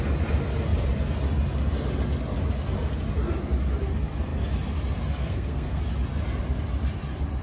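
Freight boxcars rolling along the rails, a steady low rumble of wheels on track that slowly fades as the train moves away.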